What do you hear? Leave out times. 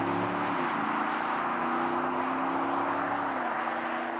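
Audi SQ8's 4.0-litre V8 TDI diesel blipping the throttle a few times at a standstill.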